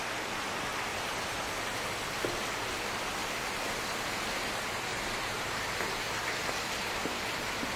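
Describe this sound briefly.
Steady, even rushing ambient noise echoing in a concrete underpass, with no distinct events.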